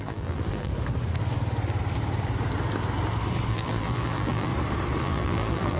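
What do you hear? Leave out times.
Motorcycle engine running steadily while riding over a gravel track, with wind buffeting the microphone and a few scattered clicks.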